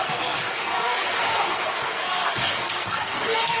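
A basketball being dribbled on a hardwood court, bouncing repeatedly at an uneven pace, over the steady noise of arena crowd voices.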